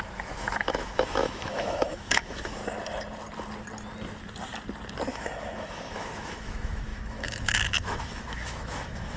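Scattered clicks and scrapes of fishing gear being handled while a swallowed hook is worked out of a small fish. Low wind rumble on the microphone from about two-thirds of the way in.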